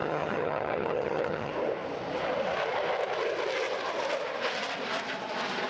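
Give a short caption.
F-16 Fighting Falcon's jet engine, a loud, steady roar as the fighter flies a tight, high-G turn.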